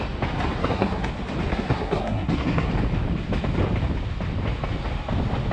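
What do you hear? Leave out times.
A passenger coach rolling along the track at speed: a steady rumble of wheels on rail with a constant rapid clicking clatter.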